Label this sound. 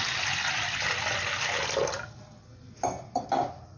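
pouring water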